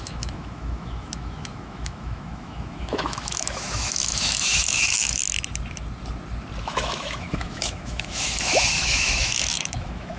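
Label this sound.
fishing reel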